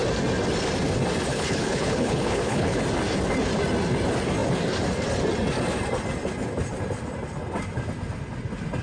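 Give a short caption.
Broad-gauge freight wagons, open gondolas and boxcars, rolling past close by, their wheels clattering steadily over the rail joints.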